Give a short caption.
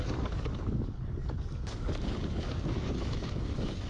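Enduro dirt bike engine running while being ridden along a rough dirt trail, mixed with steady wind rumble on the microphone.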